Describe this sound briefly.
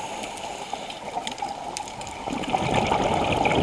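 Scuba diver breathing through a regulator underwater.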